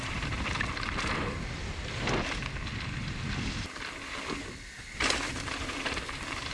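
Wind rumbling on the microphone over the noise of mountain-bike tyres and frame rattling on a downhill dirt trail, with a short drop in the rumble a little past halfway.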